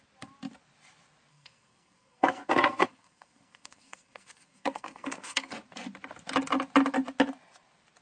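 Handling noises of small plastic toy figurines being moved about on a wooden shelf: scratching and tapping in three short spells, the longest in the middle.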